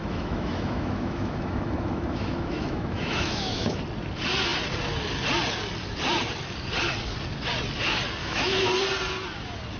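Redcat Gen8 Scout II RC truck's brushless motor whining in short throttle bursts, its pitch rising and falling, along with the hiss of tyres spinning on sand and gravel. There are about six or seven bursts from about three and a half seconds in, after a stretch of steady low background noise.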